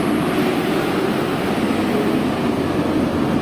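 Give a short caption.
E-One fire engines responding with sirens over heavy truck engine and road noise.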